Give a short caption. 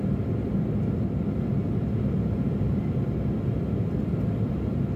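Steady cabin noise inside an Embraer E175 climbing after takeoff: a low, even rush of airflow and turbofan engine hum, with no changes.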